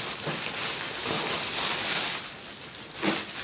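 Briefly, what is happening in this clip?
Bubble wrap crinkling and rustling as it is pulled off by hand.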